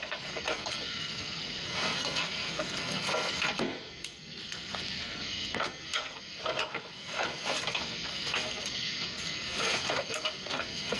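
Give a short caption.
Metal hand tools clinking and clicking under a truck, in irregular runs, as a ratchet and socket tighten bolts back up, over a steady background hiss.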